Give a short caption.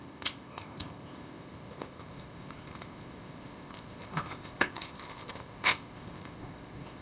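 Irregular sharp plastic clicks, snaps and rattles from handling a small RC car's pistol-grip transmitter: its battery cover off, AAA batteries pressed into the battery compartment, and its switches clicked. A faint steady hum runs underneath.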